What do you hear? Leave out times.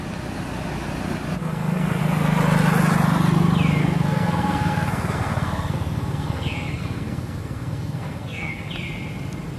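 A motor vehicle passing on the road.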